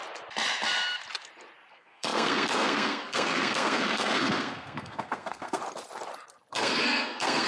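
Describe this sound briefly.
9mm Glock 48 pistol fired in rapid strings of shots, each report trailed by echo.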